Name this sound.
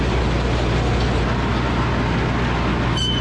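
diesel engine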